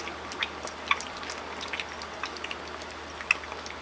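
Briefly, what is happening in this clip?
Miniature Schnauzer puppies eating kibble from bowls: irregular small crunches and clicks, with a few sharper ones standing out.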